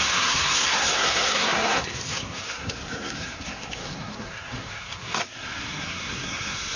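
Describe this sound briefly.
A 1.4G consumer artillery shell fired upside down in a fiberglass mortar, blowing the tube apart.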